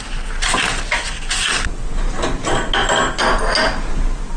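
Steel engine parts clinking and scraping as a gear is worked loose and slid off its splined shaft in a GTD-350 turboshaft engine's gearbox. A burst of rattling about a second in, then several light metallic taps with brief ringing.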